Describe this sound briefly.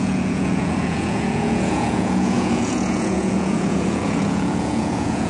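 A field of pure stock race cars running at racing speed on a short oval, several engines sounding together. Their pitch rises and falls as the cars come through the turn and pass.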